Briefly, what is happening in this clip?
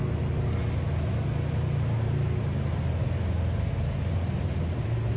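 Side-by-side UTV engine running steadily, heard from on board.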